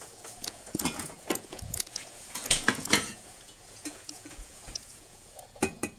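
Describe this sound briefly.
Scattered clicks, clacks and knocks of kitchen items being handled: a plastic creamer canister set down and the glass carafe lifted out of a drip coffee maker.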